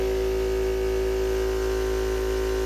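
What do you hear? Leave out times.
Yong Heng high-pressure PCP air compressor running steadily under load, a loud even drone with a strong steady tone, while it pumps an empty air cylinder up from zero.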